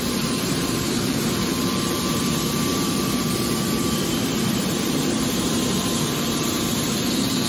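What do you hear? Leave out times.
Hydraulic power unit of a scrap-metal car baler shear running steadily as its press cylinders move.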